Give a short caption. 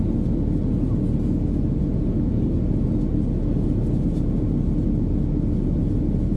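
Airbus A330-900neo cabin noise from its Rolls-Royce Trent 7000 turbofans at climb power, heard from a seat beside the engine: a steady deep rumble with a faint steady hum in it.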